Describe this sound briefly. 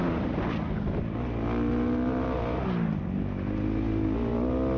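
Kawasaki KX250F motocross bike's single-cylinder four-stroke engine revving as it is ridden.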